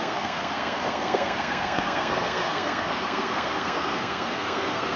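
Shallow stream running steadily over rocks and small rapids, a continuous even rush of water.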